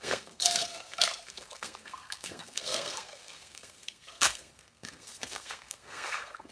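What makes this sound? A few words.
water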